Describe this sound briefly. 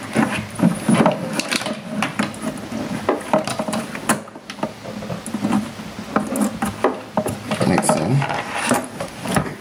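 Irregular clicks, taps and rustles of hands handling a plastic car headlight housing and its bulb wiring and connectors on a wooden table.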